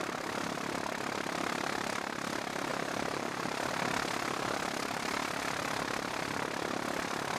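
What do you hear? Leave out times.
Steady drone of a light propeller aircraft's engine running, unchanging throughout.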